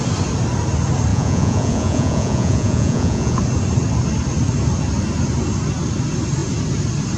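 Steady low rumbling background noise with a fainter hiss above it, even throughout with no distinct events.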